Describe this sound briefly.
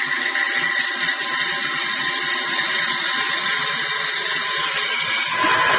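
Bandsaw resawing a thick walnut block.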